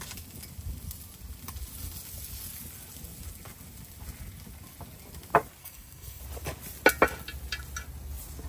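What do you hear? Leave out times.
Wood fire crackling under a grill of meat skewers, with scattered small pops.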